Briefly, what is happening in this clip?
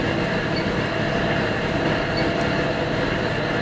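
PU shoe-sole moulding machine and its station conveyor running steadily.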